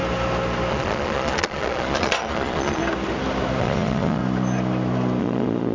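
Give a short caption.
Flatbed tow truck's engine running with a steady low throb while a wrecked car is winched up the tilted bed.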